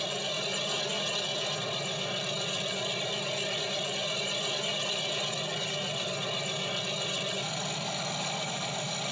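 Recorded radial aircraft engine running steadily, played loudly through an exhibit display's speakers; the sound shifts slightly about seven and a half seconds in.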